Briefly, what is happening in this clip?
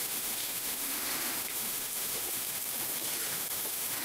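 Cat chewing and licking wet food from a bowl: faint, soft, irregular clicks and smacks.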